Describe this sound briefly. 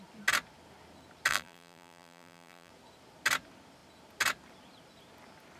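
Camera shutter firing single frames.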